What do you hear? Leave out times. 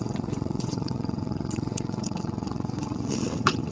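Small boat engine running steadily at a constant speed, with a fast, even pulsing.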